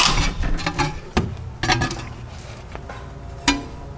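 Cordless power tool with a 21 mm socket spinning the nut off a Porsche Cayman inner tie rod: two short loud bursts at the start, then quieter, evenly pulsing running that fades away, with a small click near the end.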